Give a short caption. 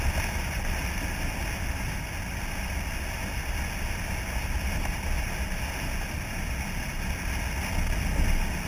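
1964 Chevy C-10 pickup driving at a steady speed: a constant rush of wind on an outside-mounted camera with the truck's engine and road noise underneath. The level holds steady.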